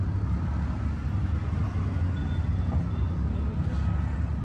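Steady low engine rumble of a motor running close by.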